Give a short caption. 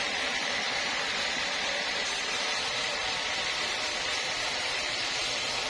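Band sawmill running, its blade cutting through a long log: a steady mechanical drone with a high whine from the blade.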